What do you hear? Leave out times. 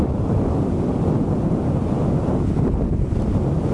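Wind buffeting the microphone and tyres rumbling over a dirt-and-gravel track as an e-bike rides along, steady and loud.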